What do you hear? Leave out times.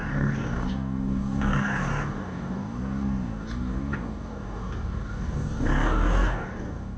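UTV engine revving up and down over and over, its pitch rising and falling, with a few short rushes of noise along the way.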